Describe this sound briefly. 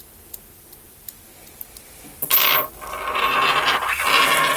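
Watch buckle and leather strap being handled as a wristwatch is put on.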